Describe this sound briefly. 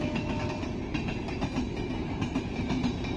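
Indian Railways passenger coaches running past at speed, a continuous rumble with wheels clattering over the rail joints.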